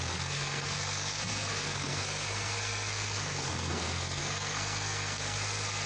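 Tracked mini excavator's diesel engine running steadily at a low, even note, which shifts briefly about half a second in and again about three and a half seconds in.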